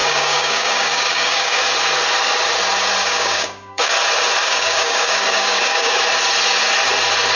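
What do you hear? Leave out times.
Global CB 3700-series cylinder-arm chainstitch sewing machine running at high speed, a steady whirring hiss.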